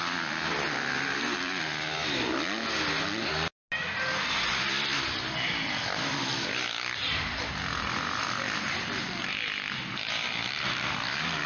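Several motocross bike engines revving hard, their pitch rising and falling as they race past over one another. The sound cuts out completely for a moment about three and a half seconds in.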